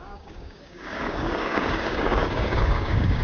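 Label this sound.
wind noise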